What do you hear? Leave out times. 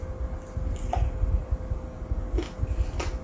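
Close-miked eating.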